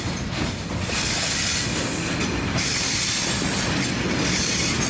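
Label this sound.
freight train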